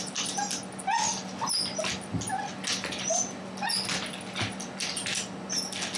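Dachshund puppy whimpering in short, faint, high cries, with light clicks and scratches in between.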